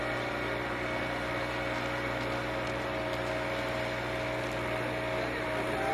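Rice transplanter's engine running steadily as the machine moves through the paddy, a constant hum with a few fixed pitches.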